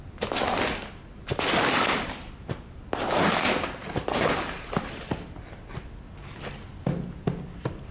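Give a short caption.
Paper and a spiral notebook being torn and crumpled under high heels on a tile floor: repeated sharp rips and crinkles mixed with heel taps, in irregular bursts with short lulls.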